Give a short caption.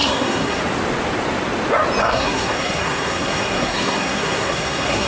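Seaside outdoor ambience: a steady wash of surf-like noise, with small birds chirping now and then and a handful of short, louder animal calls scattered through.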